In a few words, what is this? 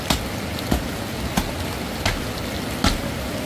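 chopping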